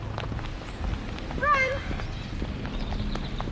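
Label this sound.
child voice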